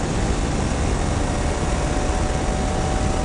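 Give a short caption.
KTM Duke 390's single-cylinder engine and exhaust running at road speed under heavy wind rush.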